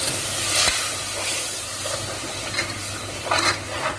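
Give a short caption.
Spiced mutton masala sizzling in a pressure cooker pot, its cooking water just poured onto the hot masala.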